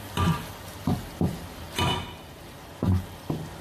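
Kitchen utensil knocking against a metal colander while raw rice stuffing is stirred: about six separate knocks, the loudest about two seconds in, with a short metallic ring.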